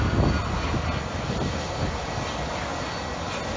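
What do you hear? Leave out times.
Business jet flying overhead and climbing away, its engines giving a steady loud roar with a faint high whine, with irregular low thumps mixed in.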